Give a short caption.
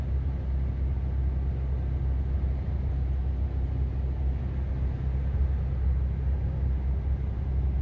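Steady low rumble of a heavy vehicle's engine and tyres, heard from inside the cab while cruising at motorway speed.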